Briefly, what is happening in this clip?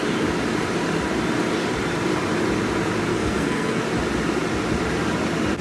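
Chopped garlic, green chilli and onion frying in oil in a pan: a steady sizzle.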